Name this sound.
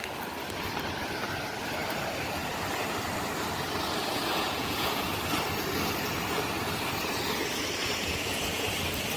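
flowing water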